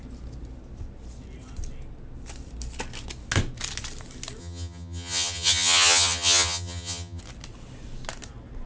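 Foil trading-card pack wrapper being torn open and crinkled, loudest for about a second and a half just past the middle. Light handling clicks and one sharp tick about three seconds in come before it.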